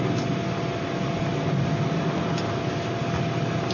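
Steady low hum and hiss of room noise with a faint steady high tone running through it, broken by three faint isolated clicks.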